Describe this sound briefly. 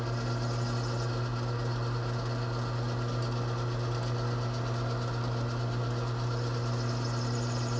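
Metal lathe running under power as the tool takes a cut, with a steady, unchanging motor hum.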